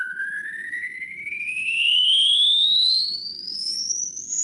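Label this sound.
test tone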